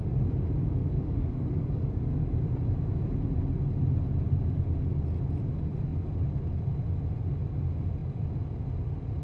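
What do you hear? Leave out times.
Steady low rumble of a car being driven on city roads.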